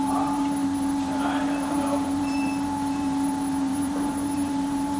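Induction melting furnace of a granulating machine and its water chiller running at full power while the metal charge melts. They make a steady hum with one constant low tone and a fainter higher one.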